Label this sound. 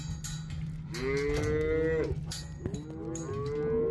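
cow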